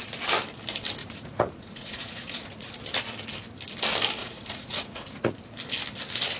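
Trading-card pack wrappers crinkling and tearing as packs are ripped open and cards handled, in a series of short, irregular rustles.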